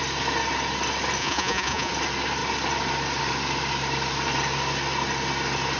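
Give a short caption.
Borewell drilling rig's engine and air compressor running steadily while compressed air blows groundwater up out of the bore in a continuous gushing spray. The heavy flow is the sign that the bore has struck water.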